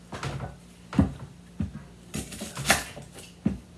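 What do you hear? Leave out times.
Kitchen knife slicing a peeled onion on a wooden cutting board: about twenty sharp knocks as the blade strikes the board, in uneven runs with short pauses between. A faint steady low hum sits under it.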